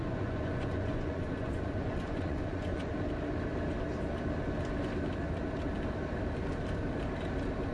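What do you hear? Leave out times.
Volvo B9TL double-decker bus heard from inside on the upper deck: the six-cylinder diesel engine running under a steady, vacuum-cleaner-like whine from the engine cooling fan.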